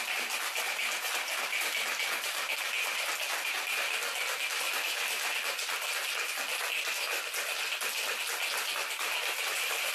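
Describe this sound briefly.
Ice rattling hard inside a copper cocktail shaker being shaken vigorously, with a whisk spring inside to whip the egg white into foam. A dense, fast, steady rattle throughout.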